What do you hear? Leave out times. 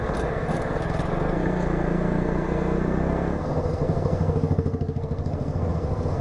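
Motorcycle engine heard from the rider's seat, pulling along a rough road.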